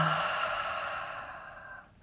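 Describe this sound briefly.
A woman's long, audible sigh, breathed out after lowering from a long-held bridge pose.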